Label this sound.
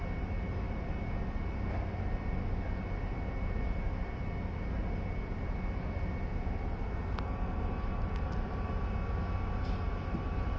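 ship engine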